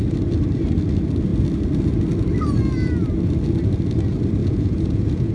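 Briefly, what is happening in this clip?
Inside the cabin of a Boeing 737-800 climbing out after takeoff: the steady low roar of its CFM56-7B engines and the air rushing past the fuselage.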